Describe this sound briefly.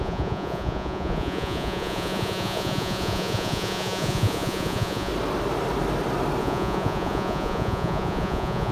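Automatic car wash heard from inside the car's cabin.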